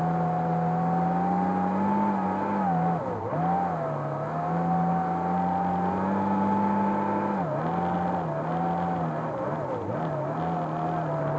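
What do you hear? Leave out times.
Motorboat engine running at speed while towing a tube. Its steady pitch dips and recovers several times, over the rush of the wake.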